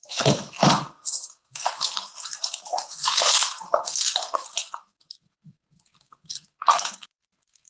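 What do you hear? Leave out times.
Paper rustling and crinkling as cut-out paper pieces are handled on a table.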